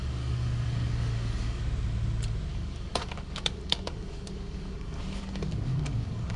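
Young tabby cat eating dry kibble close to the microphone: a low steady rumble runs under it, and a few sharp crunches and clicks of kibble come a little before the middle.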